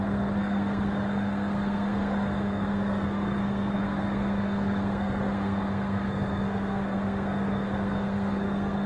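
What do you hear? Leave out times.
Model plane's motor and propeller in flight, a steady hum heard from on board over a rush of wind.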